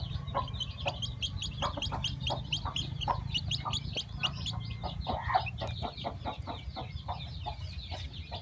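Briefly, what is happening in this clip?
Chickens clucking on and off, over a constant high, rapid chirping.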